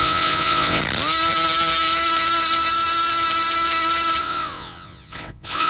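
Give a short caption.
Old Dremel 370 rotary tool whining at high speed as a small spherical burr grinds into a pine knot, a motor the owner thinks has a bearing going out.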